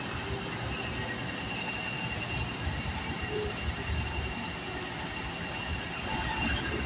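City bus in motion, heard from inside the passenger cabin: a steady low rumble of the engine and drivetrain, with a faint steady high-pitched whine above it.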